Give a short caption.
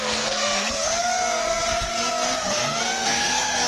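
FPV racing drone's motors and propellers whining, the pitch constantly rising and falling as the throttle changes. Underneath are drift cars' engines revving and their tyres screeching as they slide.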